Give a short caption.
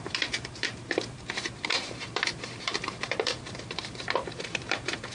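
Paper crinkling and crackling as hands fold and open out an origami canoe.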